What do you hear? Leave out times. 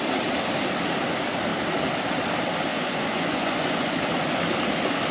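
Small cascade on a rocky creek: water pouring and splashing over boulders into a pool, a steady, unbroken rush.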